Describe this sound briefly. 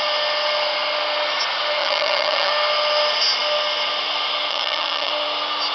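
YN-1325 CNC router's spindle spinning up.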